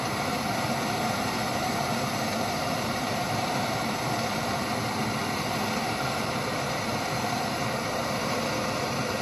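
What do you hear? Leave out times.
Handheld gas torch burning with a steady hiss, its flame heating a small steel part toward cherry red before it is quenched in oil.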